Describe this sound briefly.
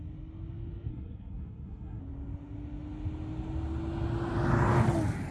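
A car accelerating hard down an eighth-mile drag strip, its engine climbing in pitch through the gear changes and growing louder.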